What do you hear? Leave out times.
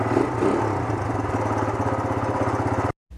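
A small petrol engine starts after a couple of brief sounds and runs steadily with a fast, even beat.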